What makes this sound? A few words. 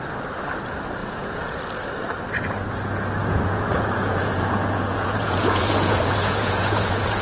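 ocean waves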